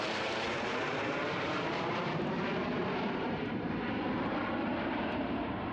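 Loud, steady roar of Blue Angels F/A-18 Hornet jet engines as a four-jet diamond formation flies over, the tone slowly shifting as they pass.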